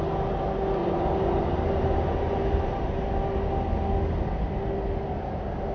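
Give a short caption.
Peterbilt semi truck's diesel engine and tyres running at highway speed close alongside, a steady low drone over road noise.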